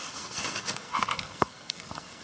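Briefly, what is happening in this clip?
Handling noise from a camera held close over a plastic terrarium tub: scattered small clicks and soft rustles.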